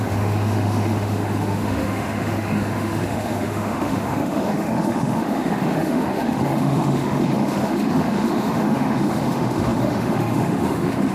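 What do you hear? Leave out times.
A small creek's water running over a riffle, a steady rushing noise, with a low hum underneath that drops out and comes back a few times.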